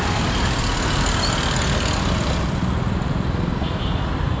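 Road traffic on a busy city street: vehicles running past in a steady, loud wash of noise with a deep low rumble.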